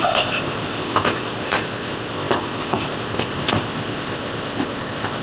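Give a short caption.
A metal slotted spatula scraping and knocking against a nonstick frying pan in irregular clicks, over a steady sizzle of onions and ground spices frying in oil.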